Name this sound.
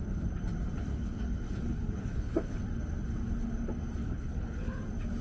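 train station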